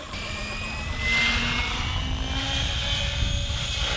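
Radio-controlled model helicopter flying, its motor and rotors giving a steady high whine that rises slightly in pitch, over a low rumble.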